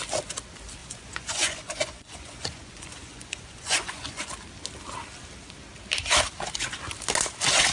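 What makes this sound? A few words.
slime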